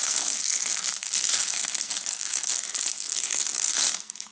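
Clear plastic shrink-wrap being peeled off a DVD case and crumpled in the hand, a dense crinkling and crackling that stops about four seconds in.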